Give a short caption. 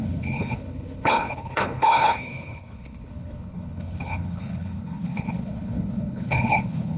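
Almonds being crushed with a wooden rolling pin on a wooden board and the broken pieces gathered up by hand: light handling and scraping.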